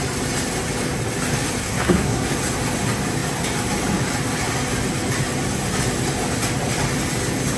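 Injection moulding machine running in a plastics factory: a steady mechanical drone and hiss, with a few faint ticks.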